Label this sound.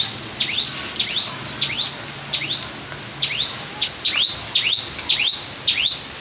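bird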